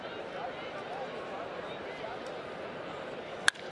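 Steady ballpark crowd murmur, then near the end a single sharp crack of a wooden bat meeting a pitched baseball: solid contact that drives the ball hard into the gap.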